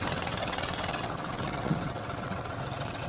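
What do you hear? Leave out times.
Diesel tractor engine running steadily close by.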